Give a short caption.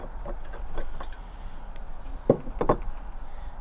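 Metal parts of a Lewmar sailing winch clicking and knocking as the winch is taken apart by hand, with the drum lifted off its chrome base. There are scattered single clicks.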